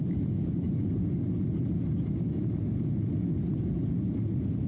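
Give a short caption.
Steady low rumble of a jet airliner's engines and rushing air, heard from inside the passenger cabin during the climb.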